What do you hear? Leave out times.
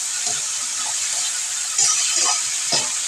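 Sliced bottle gourd sizzling in a metal wok over a gas flame, a steady high hiss, while it is stirred: scattered scrapes and clicks of the utensil against the wok at irregular moments.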